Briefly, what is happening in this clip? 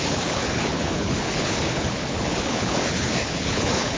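Sea water rushing and breaking into foam alongside a moving ship, with wind buffeting the microphone, in irregular surges.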